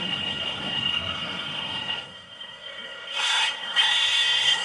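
Sound decoder of a model GBRf Class 66 diesel locomotive playing through its small loudspeaker: a steady diesel engine whine that drops away about two seconds in, then two horn blasts, a short one followed by a longer one at a higher pitch.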